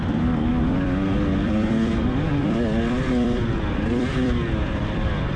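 An off-road racing engine running hard. Its pitch rises and falls over and over as the throttle is worked over rough ground, under heavy wind and terrain noise.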